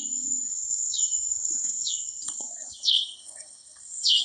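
A bird calling over and over, a short whistle sliding downward, about once a second, the last two calls louder, over a steady high-pitched hum.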